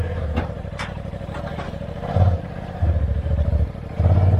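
A Polaris RZR Turbo S side-by-side's engine being given short, repeated bursts of throttle while it creeps down off a trailer, with a few knocks in between.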